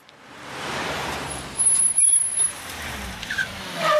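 Cars driving up and pulling in: a steady rush of engine and tyre noise that swells in at the start, with a thin high squeal through the middle.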